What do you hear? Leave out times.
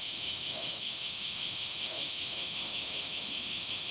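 Dense summer cicada chorus: a steady high buzz with a fast, even pulsing texture.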